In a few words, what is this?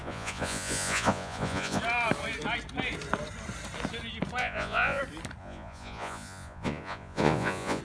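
shouting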